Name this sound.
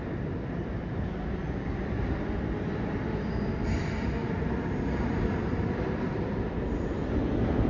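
subway train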